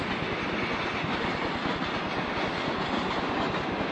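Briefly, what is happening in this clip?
Freight cars rolling past, with steady wheel-on-rail noise and clickety-clack.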